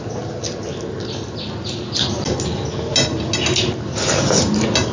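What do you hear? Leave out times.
Fingers mixing rice into runny dal on a steel plate, with soft wet squishing and a few sharp clicks against the metal.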